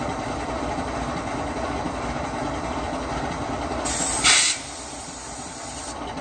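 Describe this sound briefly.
GE WDG4G diesel-electric locomotive's GEVO-12 engine idling steadily, with a steady hum.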